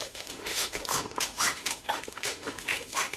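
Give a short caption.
Crunching and chewing of crispy fried chicken: crackling bites through the fried batter, meat tearing from the bone, and chewing, in a continuous run of short crisp crackles with louder clusters of bites.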